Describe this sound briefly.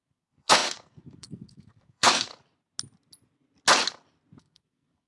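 Semi-automatic pistol fired in slow aimed fire.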